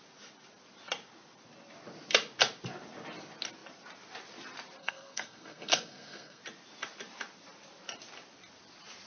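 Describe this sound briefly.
Scattered metallic clicks and knocks at irregular intervals from a lathe apron gearbox being handled during reassembly, its levers being moved by hand.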